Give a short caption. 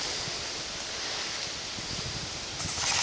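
Airsoft electric guns firing full-auto.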